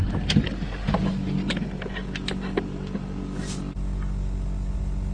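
Handling noise from a portable 12 V fridge/freezer as its padded canvas cover is pulled back and the lid opened: a run of clicks, rubs and knocks, with a short hiss near the end of the handling. A steady low hum runs underneath and is left on its own for the last couple of seconds.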